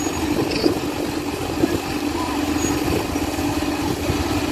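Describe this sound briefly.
A motor running steadily with an even, unchanging hum, with a few brief faint high chirps over it.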